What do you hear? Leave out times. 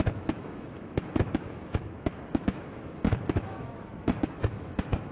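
Starmine fireworks barrage.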